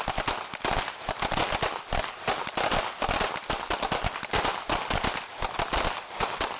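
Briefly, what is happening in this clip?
Many semi-automatic pistols firing at once along a firing line.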